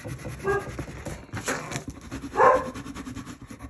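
A dog barking in the distance, twice, about two seconds apart.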